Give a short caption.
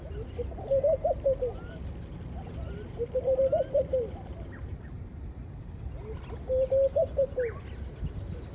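Laughing doves cooing.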